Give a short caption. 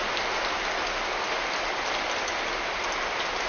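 Steady rain-like hiss with faint scattered crackles.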